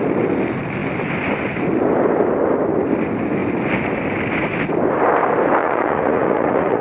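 Wind rushing over the microphone of a camera on a paraglider's risers in flight: a steady buffeting roar that swells and eases, with a brief sharp crackle near the end.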